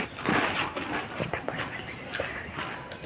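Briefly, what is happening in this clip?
Two people biting and chewing panipuri, the crisp hollow puri shells crunching in an irregular run of short crunches.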